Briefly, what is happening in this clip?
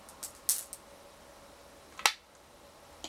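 Go stones being set down on a wooden go board.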